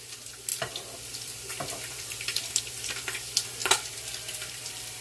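Bacon sizzling in its grease in a Ninja Foodi Possible Cooker Pro: a steady hiss with scattered sharp pops and clicks.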